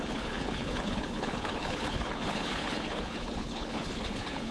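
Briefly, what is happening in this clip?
Mountain bike rolling over a dirt trail, tyres crunching over dirt and dry leaves, with steady wind noise on the microphone.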